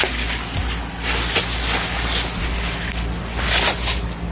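A dog digging in loose dry dirt: soft, irregular scratching and scuffing, with a few faint clicks.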